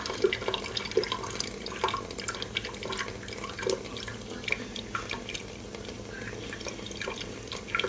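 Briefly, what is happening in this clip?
Thin stream from a kitchen faucet trickling into a stainless steel sink, with many irregular drips and small splashes.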